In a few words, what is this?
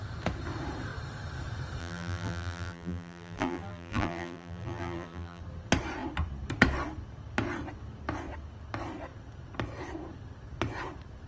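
spoon stirring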